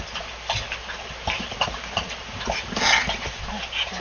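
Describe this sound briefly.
Four-week-old Siberian husky puppies scrabbling and tumbling about a blanket-covered whelping box: a constant patter of quick taps and scuffs from their paws and claws.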